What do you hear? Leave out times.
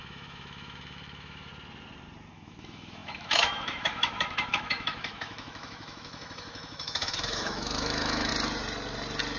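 Small motor vehicle engine running steadily under strong, gusty wind on the microphone.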